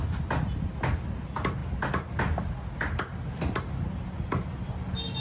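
A heavy butcher's knife chopping chicken pieces on a wooden block: about a dozen sharp chops at two to three a second, stopping near the end. A brief high tone follows, over a steady low rumble.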